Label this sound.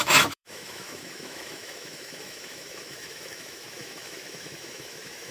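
hand saw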